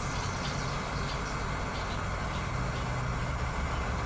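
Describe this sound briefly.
Small handheld gas torch burning steadily.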